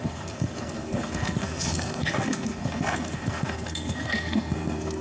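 Hoofbeats of a grey horse cantering on a sand arena, a run of uneven thuds several times a second.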